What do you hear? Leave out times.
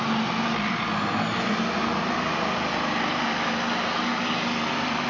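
Unlimited modified pulling tractor running flat out as it drags the sled down the track. The loud engine noise holds steady in level and pitch throughout.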